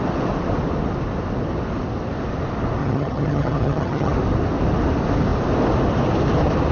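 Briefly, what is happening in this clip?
Sea waves breaking over and surging between rocks on a rocky shore.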